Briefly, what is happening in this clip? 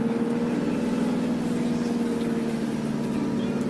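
A 4x4 reversing slowly, heard from inside the cabin.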